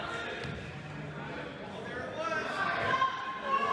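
Several people's voices calling out over one another, echoing in a gymnasium.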